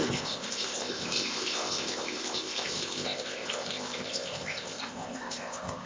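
Water running steadily in a bathroom, a constant even rush.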